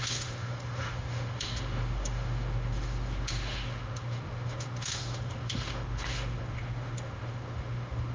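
Scattered clicks and snaps of a floor scrubber's squeegee assembly being handled as its squeegee blade is taken off, the sharpest about half a second in and just past halfway, over a steady low hum.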